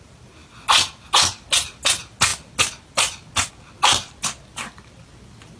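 Tabby cat sneezing about eleven times in rapid succession, roughly three sneezes a second, the first ones loudest and the later ones weaker.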